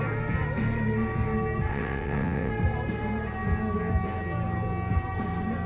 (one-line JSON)
{"title": "108台灣台北市萬華區青山里 - Traditional temple festivals", "date": "2012-12-04 14:59:00", "latitude": "25.04", "longitude": "121.50", "altitude": "16", "timezone": "Asia/Taipei"}